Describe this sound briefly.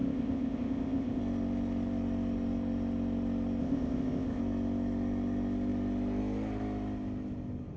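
Can-Am Outlander ATV's V-twin engine running at a steady cruising speed.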